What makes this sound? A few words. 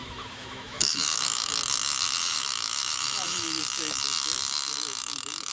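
fishing reel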